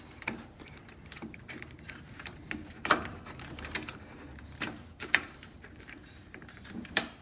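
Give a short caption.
Irregular metal clicks, taps and light rattles from hardware being handled and fitted on an Innova longarm quilting machine's carriage. These include an aluminium mounting plate with socket head bolts and T-nuts, slid into the channel of the rear axle.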